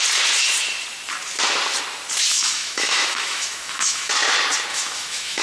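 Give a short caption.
Tennis rally.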